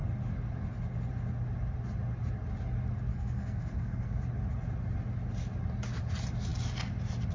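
A steady low hum, with faint scratchy strokes of a Crayola felt-tip marker colouring in a paper chart; the strokes come more often near the end.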